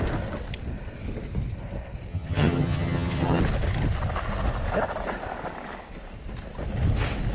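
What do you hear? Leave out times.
Wind buffeting the microphone of an action camera on a mountain bike riding a dirt trail, a continuous rumble with scattered knocks and rattles from the bike over rough ground.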